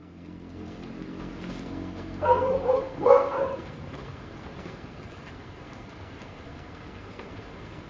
貨櫃屋辦公室, 埔里鎮桃米里 - Dogs barking
Dogs barking, raindrop
Zoom H2n MS+XY
Nantou County, Puli Township, 桃米巷55-5號, March 2016